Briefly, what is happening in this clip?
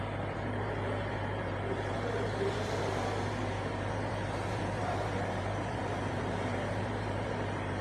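Steady low machine hum under an even background hiss, unchanging throughout, with no distinct snips or knocks standing out.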